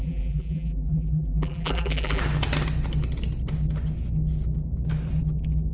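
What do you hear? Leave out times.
A tarot deck being shuffled by hand in four short bursts of card rustling.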